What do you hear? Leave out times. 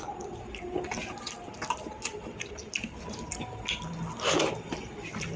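Wet eating sounds: fingers squishing rice into chicken liver curry gravy, and chewing with lip smacks, heard as a run of small irregular wet clicks.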